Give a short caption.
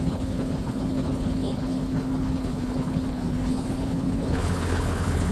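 Diesel engines of a JCB 3DX backhoe loader and a Sonalika tractor running steadily.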